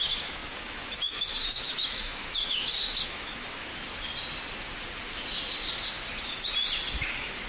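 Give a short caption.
Small birds chirping and trilling: many short, high calls that come in clusters, some quick and warbling, over a faint steady hiss.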